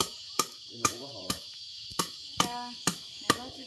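A machete chopping pieces of wood against a wooden block in quick, sharp strokes, about two a second.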